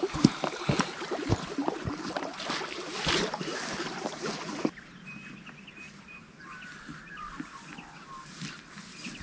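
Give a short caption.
Footsteps rustling through tussock grass, with irregular knocks and scuffs close to the microphone.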